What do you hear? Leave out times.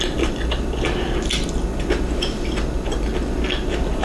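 A person chewing food while eating a meal, with many irregular soft clicks and small crunches. A low steady hum runs underneath.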